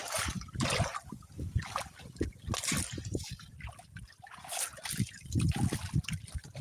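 Water splashing and trickling in short bursts about every one to two seconds, with low thumps in between.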